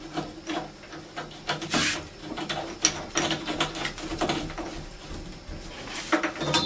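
Scattered clicks and light knocks of a braided water hose's fitting being handled and screwed onto a brass service valve by gloved hands.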